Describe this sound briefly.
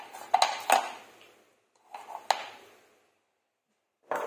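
Metal kitchenware clinking and knocking: a spoon in a mixing bowl and tin cans handled on a countertop.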